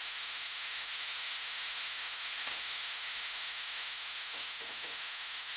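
Chicken and mushrooms sizzling steadily in a non-stick frying pan, stirred and tossed with a wooden spatula.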